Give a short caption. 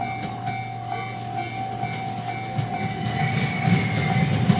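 JR East E131 series electric train rolling into a station.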